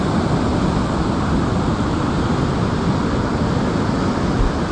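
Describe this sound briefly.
Ocean surf breaking on the shore.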